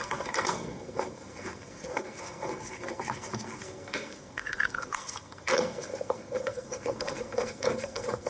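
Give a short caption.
Metabo cordless impact wrench running wheel lug bolts in snug.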